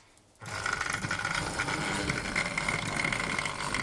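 Model locomotive's small electric motor running with wheels rumbling on the rails, a steady whine that starts about half a second in after a single click. The engine is running again after a service.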